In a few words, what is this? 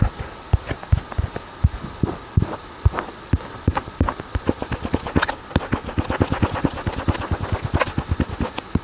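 tablet screen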